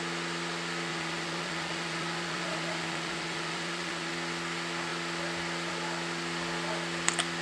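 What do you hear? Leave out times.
Steady background hum: several low steady tones over an even hiss, like a fan or small motor running.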